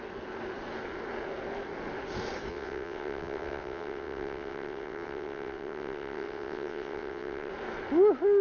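Bicycle rolling fast on asphalt: a steady rush of wind and tyre noise with a constant hum underneath. About eight seconds in, a person lets out a loud whoop that rises briefly, then falls away in one long glide.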